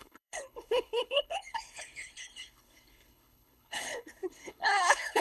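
A person laughing in quick repeated bursts, after a few short clicks; it goes nearly quiet for about a second, then louder laughter starts again about three and a half seconds in.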